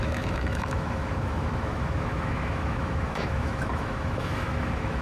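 Hot water poured in a thin stream from a kettle into a drip coffee bag over a metal mug, the pour stopping partway. A sharp clink about three and a half seconds in, over a steady low rumble.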